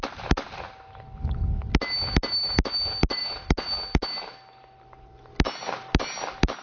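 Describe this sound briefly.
Rapid string of .22 Magnum pistol shots from a Smith & Wesson M&P 22 Magnum, with steel targets clanging and ringing on hits.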